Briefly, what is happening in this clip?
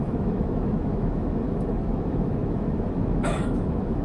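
Steady in-flight cabin noise of an Airbus A350-900: the deep, even rush of airflow and engines heard from a seat inside the cabin.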